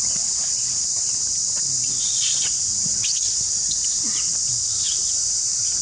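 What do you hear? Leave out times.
Dense, steady high-pitched insect chorus.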